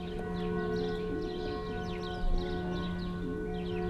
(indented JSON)
{
  "title": "Mariánske námestie, Žilina, Slovensko - Mariánske námestie, Žilina, Slovakia",
  "date": "2020-03-28 11:58:00",
  "description": "Almost empty square because of quarantine.",
  "latitude": "49.22",
  "longitude": "18.74",
  "altitude": "347",
  "timezone": "Europe/Bratislava"
}